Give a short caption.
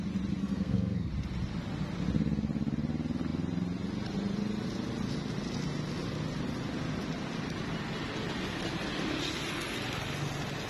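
Passing street traffic.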